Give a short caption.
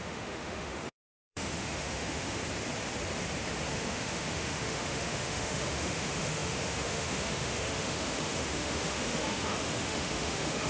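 Waterfall.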